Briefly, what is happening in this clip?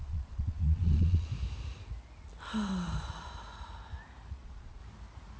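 Low buffeting on the microphone.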